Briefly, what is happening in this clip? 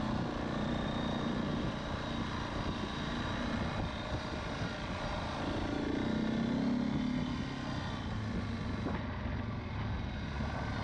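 ATV engine running under way, heard from on board, its pitch climbing and falling as the throttle is opened and eased off.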